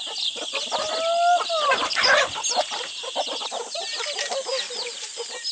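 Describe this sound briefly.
A flock of chickens clucking steadily as they feed on scattered grain, with a steady high hiss in the background.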